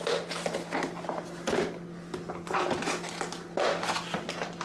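A thin plastic food container and its lid being handled: irregular crinkling and clicking of the plastic, with two sharper clicks near the middle and later on, over a faint steady low hum.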